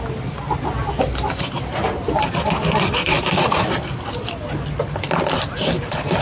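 Mostly quiet knife work: faint cutting and scraping as a knife splits a tilapia on a wooden cutting board, with two short sharp sounds about a second and a half apart in the second half.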